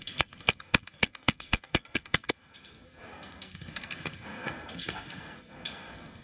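Airsoft gun firing a quick string of about fifteen sharp shots over two seconds, then a few fainter scattered shots.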